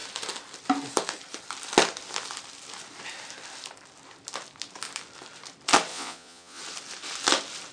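Plastic bubble wrap crinkling and crackling as it is handled and cut open with scissors. There are a few sharper cracks, about two, six and seven and a half seconds in.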